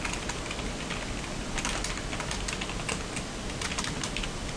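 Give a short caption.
Typing on a computer keyboard: a run of quick, uneven key clicks as a line of code is entered.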